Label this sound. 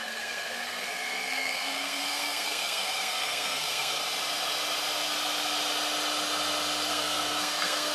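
CNC router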